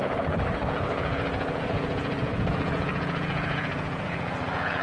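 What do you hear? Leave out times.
Robinson R44 helicopter flying low on spraying passes: rotor and piston engine running steadily.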